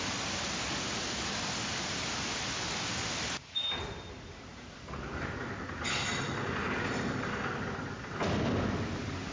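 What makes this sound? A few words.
water wheel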